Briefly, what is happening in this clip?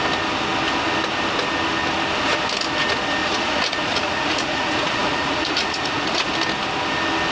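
Steady whirr of many rack servers' cooling fans, holding several fixed tones. Scattered metallic clicks and clunks come from the heavy IBM x3850 X5 server chassis as it is worked onto its steel slide rails.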